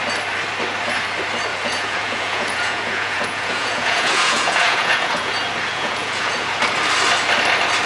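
Automated ammunition production-line machinery running: a steady mechanical clatter with many small metallic clinks over a low steady hum.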